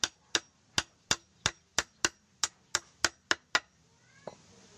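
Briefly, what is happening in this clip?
Nails being hammered into a wooden board.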